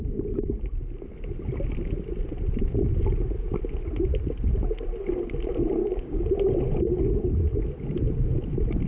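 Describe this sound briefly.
Muffled underwater rumble and swish of water heard through a GoPro's waterproof housing as it moves through the water, with scattered faint clicks and crackles.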